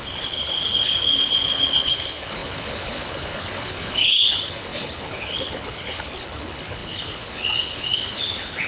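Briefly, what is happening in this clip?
Steady high, pulsing insect chorus with scattered chirps and calls of small birds.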